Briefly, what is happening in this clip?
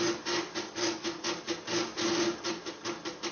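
Calcomp 565 drum plotter drawing, its stepping motors buzzing with a steady tone as they drive the pen and drum. The motion comes in runs broken by many rapid stops and starts as the pen moves from stroke to stroke.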